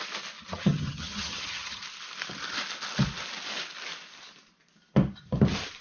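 Thin plastic wrapping film crinkling and rustling as it is pulled off a stainless steel food thermos, with a few soft bumps. Near the end two louder thumps as the thermos is handled and stood on the table.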